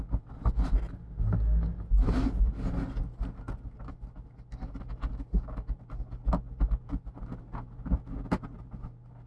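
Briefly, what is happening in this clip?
Irregular sharp plastic clicks and snaps as the clips of an Acer Aspire Z3-600 all-in-one's plastic back cover are worked loose with a plastic pry tool, over a low steady hum.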